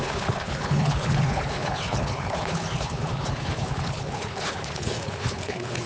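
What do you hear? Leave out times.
Live crabs crawling over one another in a plastic tub, their legs and claws making scattered clicks and scratches on the plastic, over a steady low hum.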